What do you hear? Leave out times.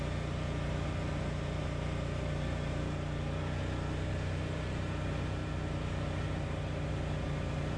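The 30 hp Loncin engine of a Krosh all-terrain vehicle running steadily and loudly.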